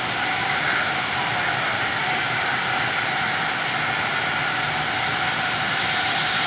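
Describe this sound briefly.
Steam locomotive standing and hissing steadily.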